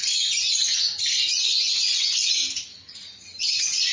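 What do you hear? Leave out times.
Lovebirds calling.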